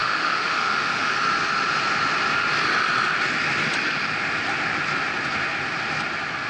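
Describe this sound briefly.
Kymco Agility City 125 scooter ridden at low speed.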